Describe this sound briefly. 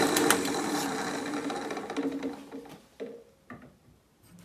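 Benchtop drill press running with a 12 mm Forstner bit, drilling a lead weight out of a wooden piano key.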